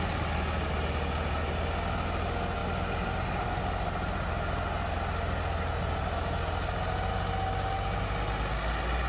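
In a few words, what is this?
tractor engine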